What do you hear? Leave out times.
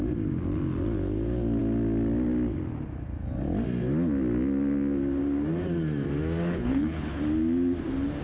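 Motocross dirt bike engine heard close from the bike itself, revving up and down over and over as the rider opens and closes the throttle and shifts through the gears around the track.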